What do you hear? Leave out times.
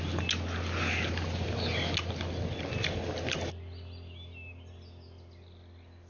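Close-up chewing and lip-smacking of a mouthful of fried pork rib.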